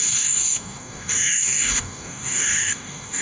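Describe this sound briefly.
Electric nail drill grinding a large 3D charm off a nail.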